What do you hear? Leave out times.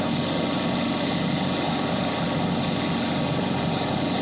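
Air Tractor agricultural plane's engine running steadily at ground idle, mixed with the hum of loading machinery.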